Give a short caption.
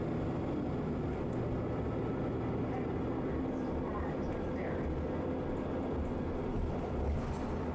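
Inside a 2015 Nova Bus LFS city bus on the move.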